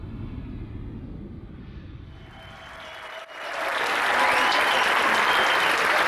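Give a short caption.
A large audience applauding.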